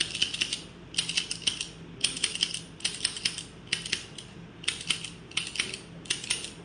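A spring-loaded three-needle hijama lancing pen clicking as it is fired repeatedly against the skin. It gives a quick cluster of sharp clicks about once a second, each firing puncturing the skin for wet cupping.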